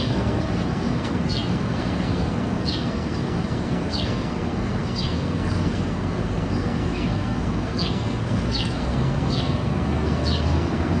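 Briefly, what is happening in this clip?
Outdoor ambience: a steady low rumble.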